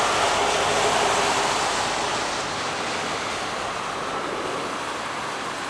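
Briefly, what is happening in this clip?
Jet engine noise of a Boeing 787-8 Dreamliner during its landing roll-out on a wet runway.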